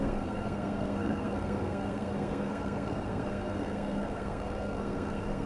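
Steady background room noise: a constant low hum under an even hiss, with no distinct sound standing out.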